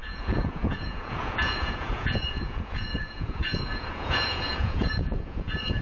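Amtrak passenger train rolling past, its wheels clattering and thudding over the rails, with faint high squeals from the wheels coming and going.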